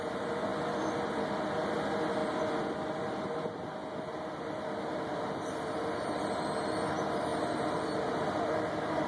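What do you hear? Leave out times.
Large mobile boat hoist (travel lift) holding a yacht in slings, its engine and hydraulic drive running with a steady drone.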